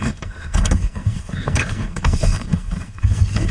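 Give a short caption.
A hand fumbling behind a plastic car heater blower housing, trying to work a stuck final stage resistor loose: irregular plastic clicks, knocks and rubbing, with dull thumps.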